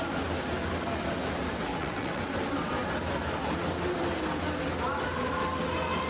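A cricket chirping steadily, one high, even pulsing note at about six pulses a second, over a low background hum.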